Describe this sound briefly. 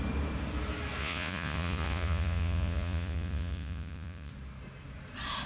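Low, uneven background rumble.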